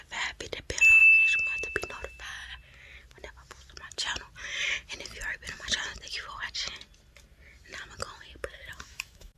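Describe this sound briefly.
A woman whispering close to the microphone, in short runs of words with pauses.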